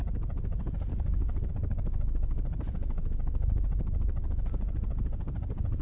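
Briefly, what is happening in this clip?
Navy Seahawk helicopter hovering low overhead with a rapid, even rotor beat, strongest in the low end.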